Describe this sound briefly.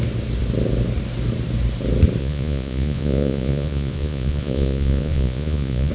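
Young cat purring steadily while its head is rubbed.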